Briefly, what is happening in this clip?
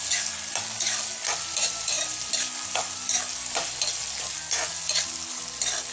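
Chopped onion and tomato sizzling in oil in a pan while a metal spoon stirs them, clinking and scraping against the pan.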